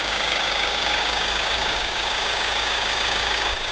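Machinery running steadily in the background, with a low pulsing rumble and a steady high-pitched tone.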